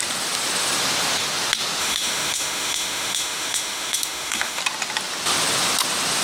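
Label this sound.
hammer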